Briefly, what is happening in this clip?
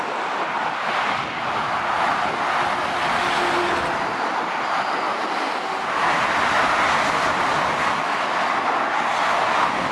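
Motorway traffic passing.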